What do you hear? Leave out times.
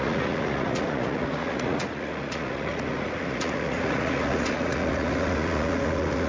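Diesel semi-truck engines running, a low hum that shifts in pitch over a steady wash of traffic noise.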